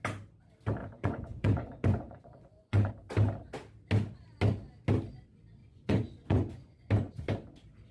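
A piece of wood knocked again and again on the top rail of an aluminium sliding-window frame, about two sharp blows a second with a deep thud in each and short pauses between runs, driving the frame onto its glass pane.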